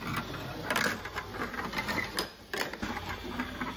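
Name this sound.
marble run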